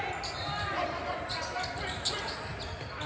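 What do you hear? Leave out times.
Basketball dribbled on a hardwood gym floor, with indistinct shouting and talk from players, coaches and spectators echoing around a large hall.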